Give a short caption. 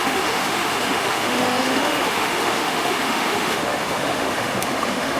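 Shallow rocky stream running steadily over stones, an even rush of water.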